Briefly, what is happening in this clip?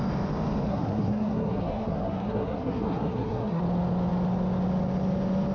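Car engine running while driving, its pitch climbing in steps and dropping back several times as it accelerates and eases off, over steady road noise.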